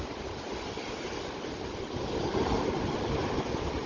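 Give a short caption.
Storm surf breaking on a rocky beach.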